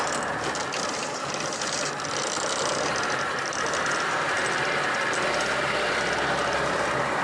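Small metal fishing boat under way on a river: a steady mechanical running clatter with water noise, a little louder about two and a half seconds in.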